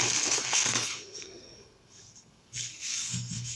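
A paper flour bag crinkling as flour is shaken out over rolled phyllo dough, fading out after about a second. Near the end, faint soft rubbing as hands spread the flour over the dough.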